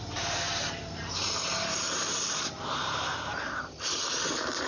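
A person slurping kimchi noodles from a bowl: about four long, noisy slurps, each roughly a second, with short pauses between.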